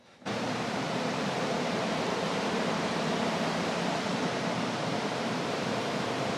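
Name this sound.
air mover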